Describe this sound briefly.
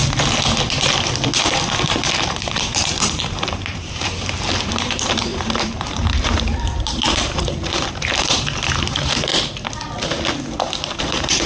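Plastic snack bag crinkling in spells as a hand rummages in it for crispy spiral crackers, with crisp snacks crunching between the spells.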